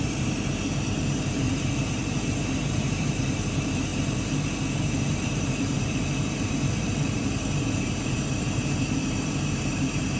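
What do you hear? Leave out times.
Laser cutter etching fabric with its fume extractor running: a steady hum of fans and motors.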